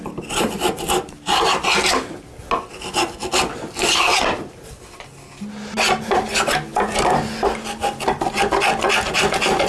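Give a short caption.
Spokeshave cutting shavings from the curved edge of a hardwood piece in repeated scraping strokes.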